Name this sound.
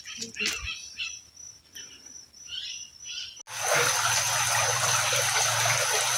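stream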